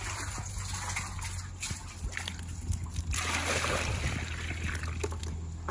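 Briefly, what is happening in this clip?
Water splashing and sloshing as a plastic bucket is hauled up on a rope from a freshly dug, concrete-ringed well and poured into another bucket.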